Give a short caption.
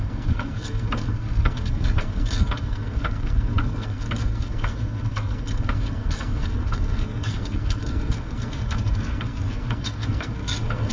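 Wind and road rumble on a bicycle-mounted camera while riding with a dog trailer on asphalt, with a regular light ticking throughout.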